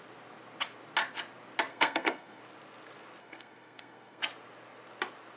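Irregular small clicks and taps from cooler mounting spacers being hand-tightened onto backplate bolts around a CPU socket, several in quick succession about a half to two seconds in.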